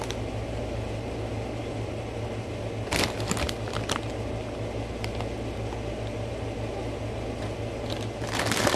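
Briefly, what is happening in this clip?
A snack bag of Tapatio Hot Fries crinkling as it is handled.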